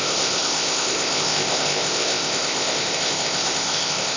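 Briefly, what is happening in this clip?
Cessna 172's piston engine, propeller and airflow heard from inside the cockpit on final approach: a loud, steady drone whose low note steps up and down a few times.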